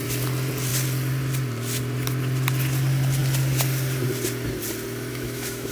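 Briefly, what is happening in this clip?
Jeep Wrangler engine running at low revs as the Jeep crawls along an off-road trail, its pitch dipping and rising a few times with the throttle, with occasional clicks and knocks.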